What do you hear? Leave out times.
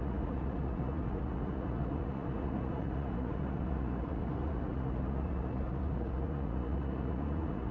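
Airbus A320-200 cabin noise heard at a window seat beside the wing-mounted engine during the climb.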